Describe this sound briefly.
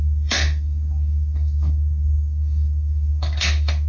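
Scissors snipping through antler reishi (Ganoderma multipileum) stems.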